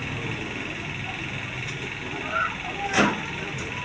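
Pen writing on a notebook page, faint strokes over a steady low background hum, with a brief sharp tap about three seconds in.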